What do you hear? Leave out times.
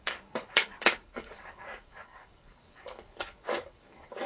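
Light scattered clicks and rustles of wires and plug connectors being handled as a backup camera's red power connector and yellow RCA video plugs are pulled apart and pushed together.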